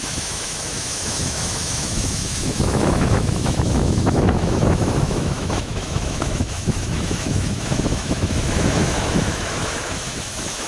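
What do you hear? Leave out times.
Wind rushing over the microphone of a camera moving down a ski slope, mixed with the hiss and scrape of sliding over packed snow.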